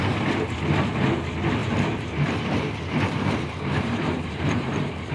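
John Deere 1025R subcompact tractor's three-cylinder diesel engine running under load while pulling a John Deere 327 square baler, the baler's machinery running with it. A steady mechanical noise with a faint regular pulse.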